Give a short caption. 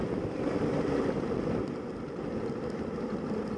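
A motorcycle underway at road speed.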